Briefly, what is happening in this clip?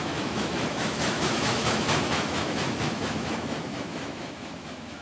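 Freight wagons rolling past on steel rails.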